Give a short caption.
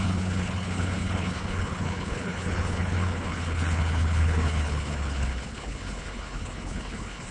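Ford dually pickup's engine running steadily at low speed as the truck climbs a dirt trail, with a haze of road noise underneath.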